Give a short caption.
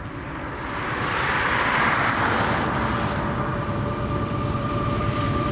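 Canadian Pacific freight train passing at speed, led by an AC4400CW locomotive. The locomotive's horn sounds as it approaches.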